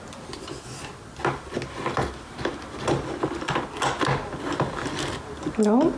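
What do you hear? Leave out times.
Scattered clicks and knocks of a metal espresso portafilter and plastic coffee scoop being handled at a Mr. Coffee espresso machine, as ground coffee is loaded and the portafilter is brought up to the brew head.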